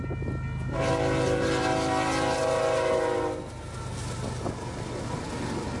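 Union Pacific GE Evolution-series freight locomotive's multi-chime horn blowing for the grade crossing: a blast that ends just after the start, a short break, then a long steady blast that cuts off about three and a half seconds in. After it comes the steady rumble of freight cars rolling over the rails, with a few wheel clicks near the end.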